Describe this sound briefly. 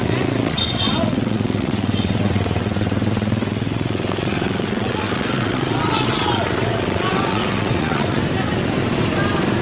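Motorbike engines running as a convoy rides past on the street, with people shouting over them.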